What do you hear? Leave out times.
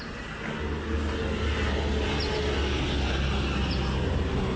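Street traffic: vehicle engines running close by.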